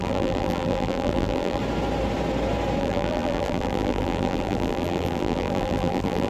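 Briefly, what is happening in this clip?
A fan running steadily: an even whir with two held humming tones in it, the lower one wavering slightly.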